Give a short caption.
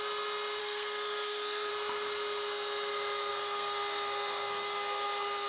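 CNC router spindle running at steady speed while its V-bit carves lettering into a wooden board: a steady whine made of several high tones over a hiss.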